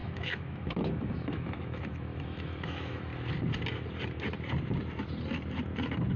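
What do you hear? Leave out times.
Scissors cutting through a thin, clear plastic drink bottle. The blades snip and the plastic crackles and crinkles in irregular sharp clicks as the cut is worked around the bottle.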